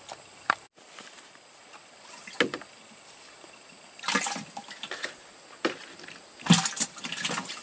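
Steady high-pitched drone of insects, with a few short rustling and light water-splashing noises from handling a fishing line and float at the water's edge, the busiest clusters about halfway through and near the end.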